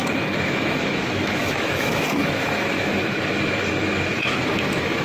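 Steady mechanical hum with a sharp metallic knock a little over two seconds in and a lighter one past four seconds, as the steel tubing and steering parts of a homemade buggy are handled.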